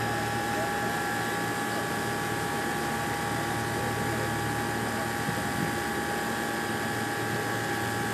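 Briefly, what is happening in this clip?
Passenger ferry's engines running with a steady drone and a constant high whine.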